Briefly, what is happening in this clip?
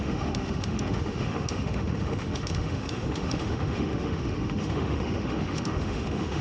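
Mountain bike rolling fast down a loose dirt trail: tyre noise on dirt and gravel mixed with wind rushing over the microphone, with scattered light clicks and rattles from the bike.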